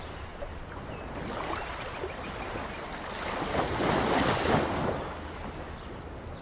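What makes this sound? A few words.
water noise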